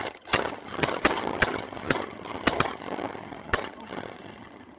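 A volley of about nine shotgun blasts from several hunters firing at passing ducks, coming fast and overlapping over nearly four seconds, with echo filling the gaps between shots.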